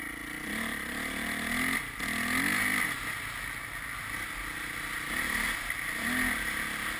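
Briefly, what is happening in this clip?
Motorcycle engine running while being ridden.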